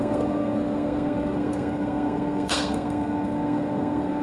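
Coal forge fire burning: a steady rushing noise with a low steady hum beneath it, and a single sharp crackle from the fire about two and a half seconds in.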